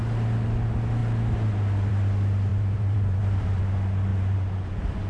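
Motorboat engine running steadily under way, a low hum that drops slightly in pitch about one and a half seconds in, with wind on the microphone and water rushing past the hull.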